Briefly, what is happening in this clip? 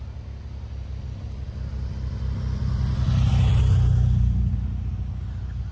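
A car passing by.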